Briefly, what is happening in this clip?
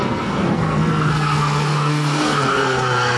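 Renault Clio hatchback driven hard through tight turns, its engine revving up and falling back again and again as the driver works the throttle.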